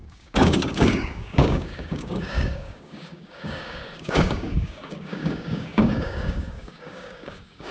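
A full-suspension mountain bike being lifted and set into a pickup truck's bed: a series of knocks and clunks, the loudest about half a second in.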